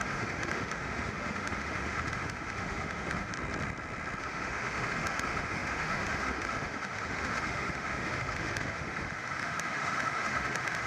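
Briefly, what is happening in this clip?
Small ABG VAP two-stroke auxiliary bicycle engine running steadily as the moped rides along.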